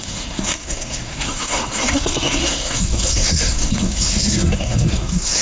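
Goats bleating: a wavering call at the start and another about one and a half seconds in, with a higher, shrill call near the end.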